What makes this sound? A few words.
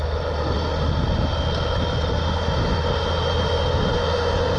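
tractor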